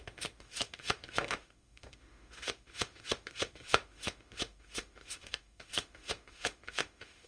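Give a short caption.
A tarot deck being shuffled by hand.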